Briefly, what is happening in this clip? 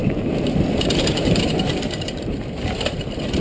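Downhill mountain bike ridden fast over a loose, rocky dirt trail: tyres crunching and skidding on gravel, with the bike rattling and knocking over rocks, heard from a helmet-mounted camera.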